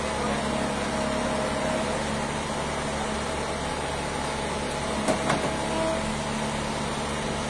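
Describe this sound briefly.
Backhoe's diesel engine idling steadily.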